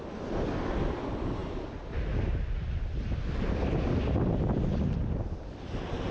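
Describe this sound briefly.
Small waves breaking and washing up a sandy shore, with wind buffeting the microphone in low rumbles.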